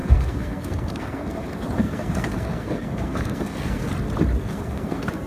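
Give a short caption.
Wind buffeting the microphone over water lapping against a small boat's hull on open sea, a steady low rush with a few brief louder bumps.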